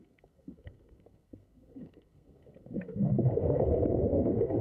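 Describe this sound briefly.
A diver's exhaled breath bubbling out of the regulator, recorded underwater.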